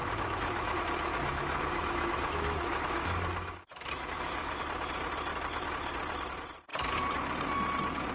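Vehicle engine sound running steadily, with a faint high steady tone over it. It breaks off sharply twice, about halfway through and again about three quarters of the way through, then resumes.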